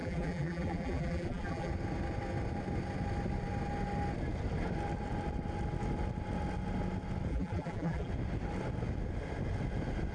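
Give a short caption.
Motorcycle engine running at road speed, heard with strong wind rush over the microphone.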